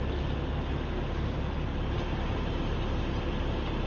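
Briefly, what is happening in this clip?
Heavy tow truck's diesel engine running steadily at low revs while the truck backs slowly, heard from inside the cab as a constant low drone.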